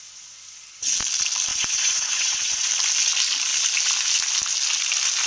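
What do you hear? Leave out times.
Onions and tomato slices frying in hot oil in a wok.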